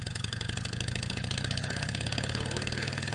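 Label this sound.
motorcycle engine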